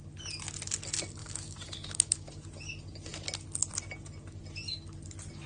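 A parrot nibbling apple pieces on a plate, making faint scattered clicks and taps with its beak, with a few short, faint high squeaks. A steady low hum runs underneath.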